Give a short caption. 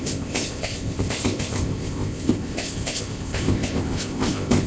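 Railway oil tank wagons of a freight train rolling past at close range, steel wheels clicking rhythmically over the rail joints with a steady rumble.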